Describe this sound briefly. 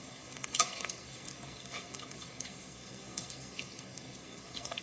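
Chopped cube steak sizzling as it browns in hot oil in an enamelled Dutch oven, with a metal spoon stirring and scraping the pot in scattered sharp clinks and knocks.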